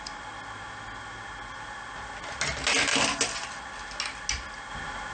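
A brief metallic clatter about two and a half seconds in, then a couple of light clicks: a small precision screwdriver and small parts being handled against a plastic quadcopter frame on a wooden table.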